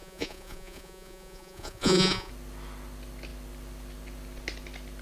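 A few scattered computer keyboard keystrokes over a steady low electrical hum, with one short, loud vocal noise from the person at the keyboard about two seconds in.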